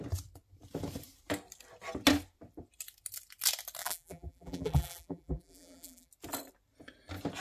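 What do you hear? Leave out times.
A strip of clear tape peeled off plastic model parts, with the rustle and small clicks of the hard plastic panels and door rods being handled: irregular short rasps and clicks.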